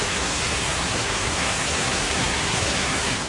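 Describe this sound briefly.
Waterfall rushing.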